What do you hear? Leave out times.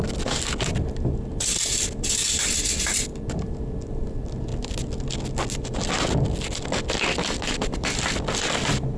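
Stiff, shiny gele headtie fabric crinkling and rustling close up as hands fold and tuck it, in irregular bursts with a few short pauses.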